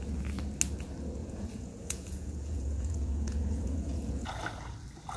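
Small wood campfire crackling, with a few sharp pops over a low steady rumble that stops near the end.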